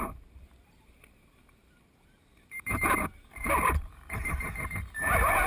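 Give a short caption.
Radio-controlled truck's motor and drivetrain whining in bursts of throttle, heard up close from a camera mounted on the truck as it drives through shallow water.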